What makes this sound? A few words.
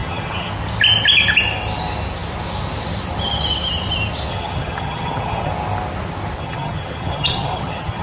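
bulbul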